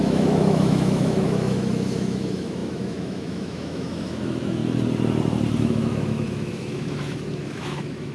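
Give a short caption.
Motor vehicle engine passing by.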